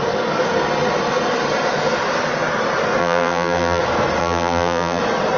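Handheld propane torch burning with a steady hiss as its flame is passed over freshly poured epoxy to pop surface bubbles.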